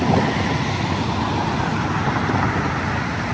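Steady outdoor background noise: an even low rumble and hiss with no distinct events, of the kind distant road traffic makes.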